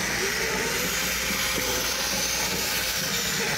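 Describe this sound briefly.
Märklin Mini-club Z-scale train running around an oval of track.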